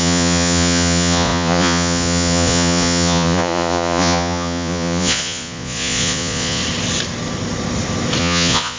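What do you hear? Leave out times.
Automatic template sewing machine stitching a T-shirt placket opening through a plastic template, running steadily, broken by several brief pauses and short sharp noises.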